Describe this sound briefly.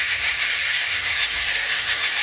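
Model train running past: Chessie System model diesel locomotives and a gondola rolling along the track with a steady whirring rattle of motors and wheels.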